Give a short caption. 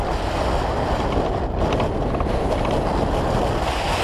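Wind rushing over a wing-mounted camera's microphone as a hang glider flies in strong, gusty wind: a steady rushing noise that swells and eases.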